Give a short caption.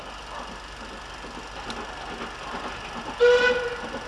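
Steam locomotive whistle.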